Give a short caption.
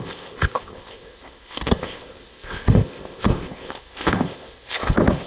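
Footsteps on the snow-covered plank deck of a suspension footbridge, a dull thud with each step.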